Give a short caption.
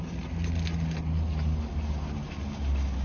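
Chewing a bite of crispy fried chicken sandwich, with a few faint crunches and a napkin rustling, over a steady low hum inside a car.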